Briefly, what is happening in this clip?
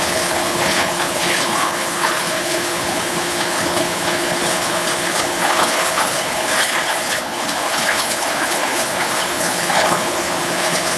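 Pressure washer running steadily, its high-pressure jet hissing and spattering against the underside and wheels of a Cub Cadet zero-turn mower, the spray noise swelling and easing as the wand is moved.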